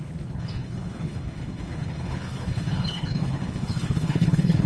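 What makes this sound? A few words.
motorcycle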